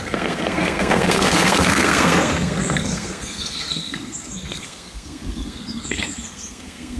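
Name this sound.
mountain bike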